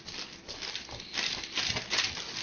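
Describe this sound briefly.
Hands pressing and stretching soft, oily dough thin across a baking tray.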